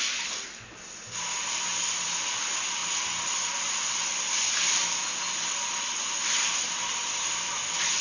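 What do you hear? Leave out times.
Water running from a tap into a sink: a short burst.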